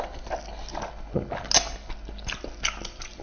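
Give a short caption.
Noodles being slurped in several loud, wet bursts, with mouth chewing and smacking clicks in between.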